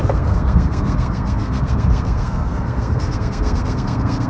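An oxidation-remover wipe rubbed back and forth over a yellowed plastic headlight lens, lifting the oxidation off: a steady scratchy rubbing that turns into fast, even strokes about two and a half seconds in, over a low rumble.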